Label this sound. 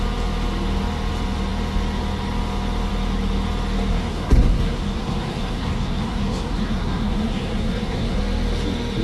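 car engine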